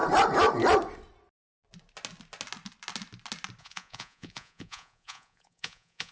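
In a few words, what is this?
dog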